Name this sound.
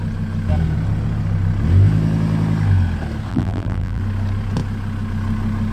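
car engine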